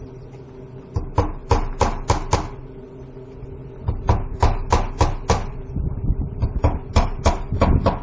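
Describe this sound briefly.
Hammer driving nails into vinyl siding panels: four bursts of five or six quick, sharp blows.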